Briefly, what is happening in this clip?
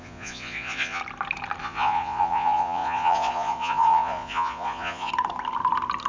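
Pomegranate juice being poured into a glass tumbler.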